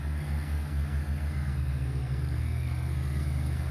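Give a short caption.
Diesel engine of heavy earthmoving equipment running steadily under load, its pitch rising and falling as it revs up and eases off.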